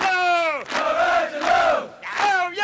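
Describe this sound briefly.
Many male voices chanting a military cadence in unison, loud and shouted, in a steady rhythm.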